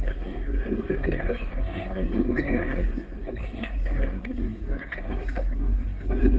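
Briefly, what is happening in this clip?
Choppy river water slapping and splashing against a boat's hull, with wind rumbling on the camera microphone, in an irregular, uneven wash.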